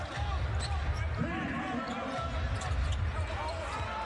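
A basketball being dribbled on a hardwood court, with short sneaker squeaks over the steady murmur of an arena crowd. A voice is heard briefly in the middle.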